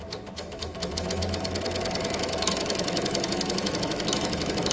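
JUKI MS-1190 double-needle chain stitch feed-off-the-arm industrial sewing machine running and stitching light fabric, a rapid, even clatter of needle strokes. It starts slower and speeds up about a second in.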